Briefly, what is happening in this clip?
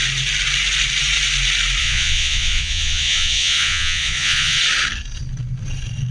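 A car at high speed, with a strong rush of wind and road noise over a low engine drone.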